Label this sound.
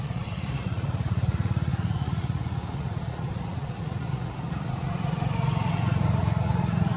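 motor vehicle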